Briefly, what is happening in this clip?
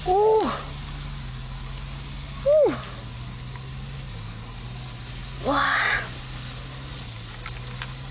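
An animal calling.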